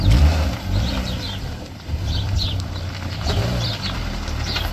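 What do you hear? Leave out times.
Small birds chirping in short repeated calls over a low hum.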